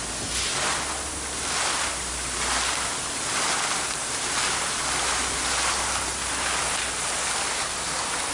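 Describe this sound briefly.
Borewell being cleaned by air-lift: compressed air from a high-power air compressor drives muddy water up out of the bore casing in a gushing fountain that splashes down onto wet ground.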